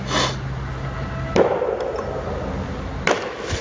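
Axe chopping into a tree trunk: two sharp, separate strikes about a second and a half apart, then a couple of lighter knocks near the end.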